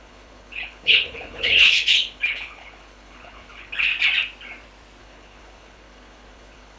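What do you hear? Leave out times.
Budgerigars chirping and chattering in quick runs of short, high calls.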